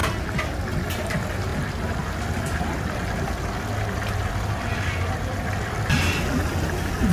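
Chicken pieces deep-frying in a large wok of hot oil: a steady bubbling sizzle, with a brighter hiss about five and a half seconds in.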